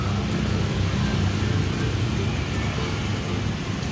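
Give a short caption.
Steady low rumble of road traffic, with an engine running close by.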